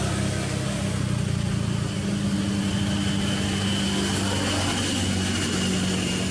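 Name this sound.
engine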